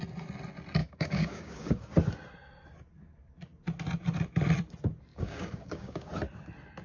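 Cardboard shipping box being handled and its packing tape scraped and cut at: a run of short scrapes, rustles and knocks, with a brief lull about two and a half seconds in.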